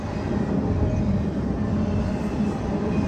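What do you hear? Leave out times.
Double-stack intermodal well cars of a freight train rolling past: a steady rumble of steel wheels on the rails.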